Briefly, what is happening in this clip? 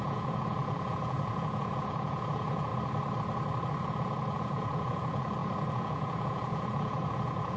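Cummins ISL9 280 hp inline-six diesel of a 2011 NABI 416.15 (40-SFW) transit bus, heard from on board, running steadily with its engine fans on. A low, even drone with a constant higher whine above it, with no change in revs.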